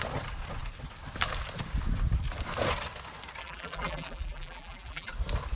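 Irregular knocks, snaps and rustling from handling wood and branches while building a tent shelter, with dull low thuds between them.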